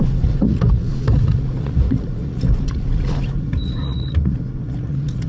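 Steady low hum of a bass boat's bow-mounted trolling motor, with a few sharp knocks on the deck in the first second and a half and a short high beep about four seconds in.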